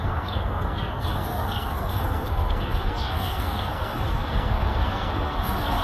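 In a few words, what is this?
bird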